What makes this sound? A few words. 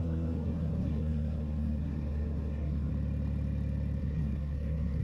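car engine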